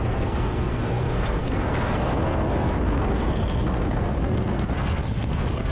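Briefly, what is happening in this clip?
Heavy wind buffeting the microphone of a moving motorcycle, with the motorcycle's engine running steadily underneath.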